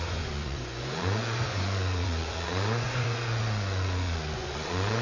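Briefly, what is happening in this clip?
Seat Leon Cupra 290's 2.0-litre turbocharged four-cylinder petrol engine, hot, on its stock air intake, revved repeatedly while stationary.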